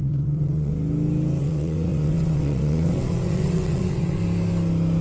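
Ford F-150's 5.0 Coyote V8 engine droning under way, heard from inside the cab, its pitch rising slightly about two seconds in and then holding. The truck is leaking transmission fluid and, by the owner's account, no longer wants to accelerate.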